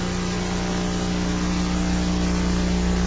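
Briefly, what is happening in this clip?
Steady low electrical hum with an even hiss, mains hum and noise in the room's microphone and sound system, with no other events.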